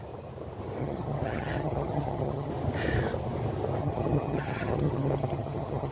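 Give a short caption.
Wind rumbling on the camera's microphone, with faint footsteps on a concrete path.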